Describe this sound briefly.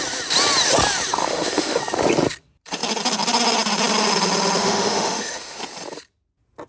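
Cordless drill boring through a metal diamond-plate camper wall: a stretch with a twist bit, its pitch wavering.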